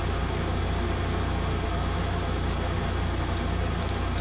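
Steady low background hum. A few faint light clicks come a little past three seconds in and again near four seconds, as small parts of an AR-15 bolt carrier group are handled while the firing pin retaining cotter pin is fitted and turned.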